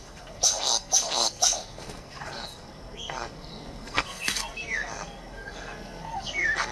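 Male satin bowerbird calling during his courtship display at the bower: a quick run of harsh buzzing calls, then scattered short chirps and several falling whistles.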